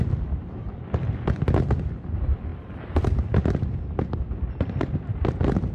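Fireworks display going off: a steady run of sharp bangs and cracks over a continuous low rumble. The bangs come in rapid clusters about halfway through and near the end.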